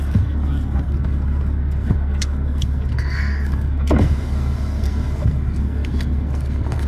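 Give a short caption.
Steady low hum inside a car cabin.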